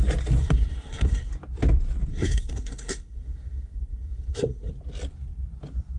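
Hand tools and a removed accelerator pedal assembly being handled: a dense clatter of clicks, knocks and scrapes for about three seconds, then a few separate clicks.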